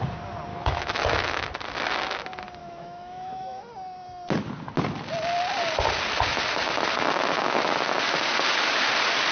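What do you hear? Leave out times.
Aerial firework shells bursting.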